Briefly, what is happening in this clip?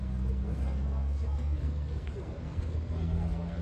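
Low, steady engine rumble from a running vehicle, with faint voices in the background.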